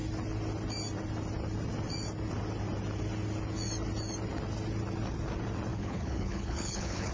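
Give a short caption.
Wind buffeting the phone's microphone.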